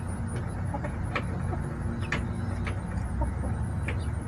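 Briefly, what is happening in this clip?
Backyard hens clucking.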